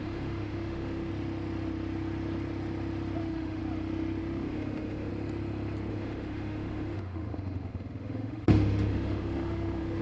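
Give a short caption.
ATV engines running at a steady speed, with gravel and road noise from riding along a rough track.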